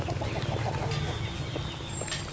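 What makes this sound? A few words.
ladle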